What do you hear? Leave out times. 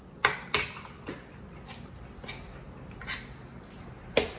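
A metal fork clicking against cooked lobster shell as meat is picked out. There are about five sharp clicks.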